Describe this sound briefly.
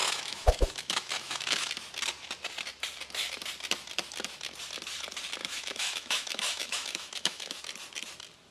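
Wet sheet of paint protection film crinkling and rustling as it is handled and lifted off the bumper.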